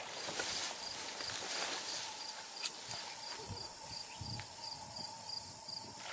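Chorus of singing insects in the streamside grass: a steady, high-pitched drone with a regular pulsing chirp over it, and a lower steady drone that stops shortly before the end.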